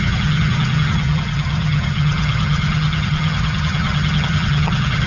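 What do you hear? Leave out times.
Cessna 150's four-cylinder Continental O-200 engine and propeller running at low power while the plane taxis, a steady low drone.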